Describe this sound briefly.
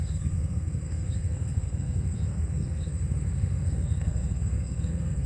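Outdoor ambience: a steady high-pitched insect trill with a low rumble underneath and faint short chirps scattered through it.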